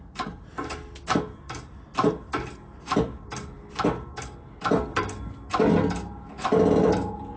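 Hydraulic shop press being pumped to press a new wheel bearing onto a rear axle shaft: the pump handle clicks about twice a second, then from about five and a half seconds in come louder, longer creaking and ringing sounds from the metal as the bearing goes on under load. These are normal sounds for the press fit.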